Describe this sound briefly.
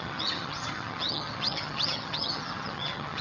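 Birds chirping and calling over a steady background hiss of outdoor ambience.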